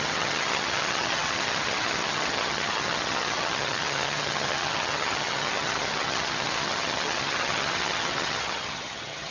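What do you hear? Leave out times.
Flash floodwater rushing through a street in heavy rain: a loud, steady rushing noise of water.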